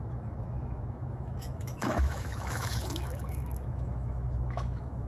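A magnet-fishing magnet smacking into the lake water about two seconds in, a sharp splash followed by a second or so of spray, over a steady low background rumble.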